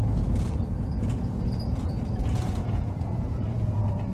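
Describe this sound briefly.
Volvo B9TL double-decker's diesel engine heard from the lower deck, driven hard.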